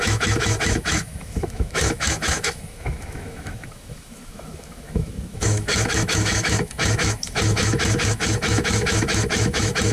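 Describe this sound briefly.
Airsoft gun firing on full auto.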